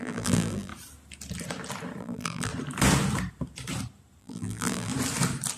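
Scissors cutting through the plastic wrapping on a cardboard box, with crackling and rustling plastic in irregular bursts. One sharp, loud crackle comes a little past halfway.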